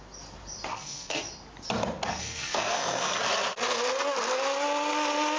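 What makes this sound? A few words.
blender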